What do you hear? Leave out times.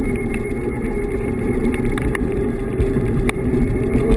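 Wind buffeting the microphone and tyre rumble while riding a Xiaomi M365 Pro electric scooter along a paved road, with a faint whine that glides up and down in pitch.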